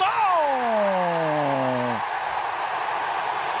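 A male TV football commentator's long, held goal shout, falling steadily in pitch over about two seconds before it cuts off, over steady stadium crowd noise.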